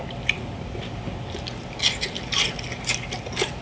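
Close-up crunching of a raw orange bell pepper strip dipped in hummus, being bitten and chewed, in irregular bursts of crisp crackles. The chewing is densest in the second half, over a faint steady low hum.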